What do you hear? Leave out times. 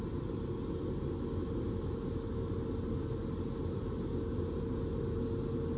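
Helicopter engine and rotor noise heard from aboard the aircraft: a steady drone with a constant high whine.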